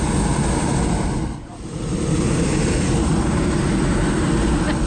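Hot-air balloon's propane burner firing overhead in two long blasts, with a short break about one and a half seconds in, cutting off near the end.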